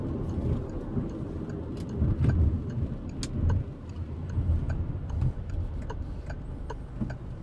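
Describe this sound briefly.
Car cabin noise while driving: low road and engine rumble, easing off as the car slows.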